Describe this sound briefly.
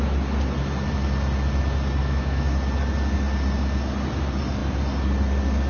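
Aircraft engines and rushing air heard inside the cockpit in flight: a steady, loud drone with a strong low hum and a few steady low tones.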